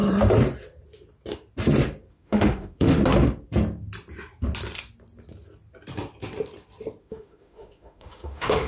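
Scattered knocks and thuds with quiet gaps between them, from peeled tangerines and kitchen containers being handled and set down on a metal tray.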